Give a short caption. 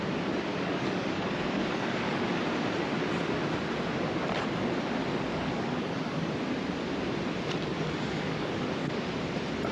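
Steady rushing of a small hillside stream running over rocks, with a few sharp clicks now and then.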